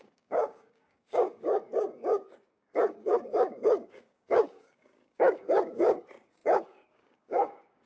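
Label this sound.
dog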